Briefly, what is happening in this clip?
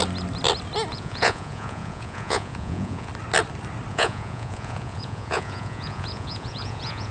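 Coots calling: about a dozen short, sharp calls at irregular intervals, over a faint, fast, high-pitched twittering.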